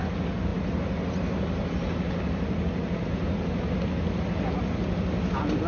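A coach bus's diesel engine idling steadily with an even low rumble. Voices talk faintly near the end.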